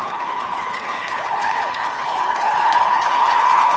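Crowd cheering and shouting, swelling to its loudest about three seconds in, with rapid clicks running through it.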